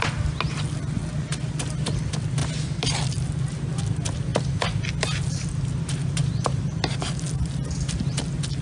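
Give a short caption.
Large kitchen knife chopping minced pork on a wooden cutting board.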